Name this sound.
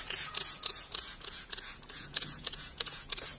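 clicking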